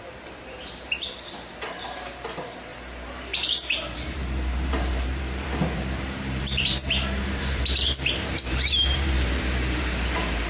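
European goldfinch giving short, sharp twittering chirps: a few about three and a half seconds in, then a denser run from about six and a half to eight and a half seconds in. Under them runs a low steady hum that swells from about two and a half seconds in and dies away near the end.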